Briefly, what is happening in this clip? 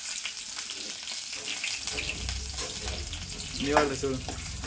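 Sliced onion, green chillies and curry leaves sizzling in hot oil in an aluminium pot, with scattered crackles.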